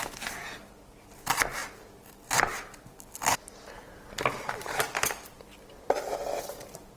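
Knife working diced onion on a wooden cutting board: a few irregular strokes about a second apart, then longer scrapes as the onion is pushed off the board into a bowl.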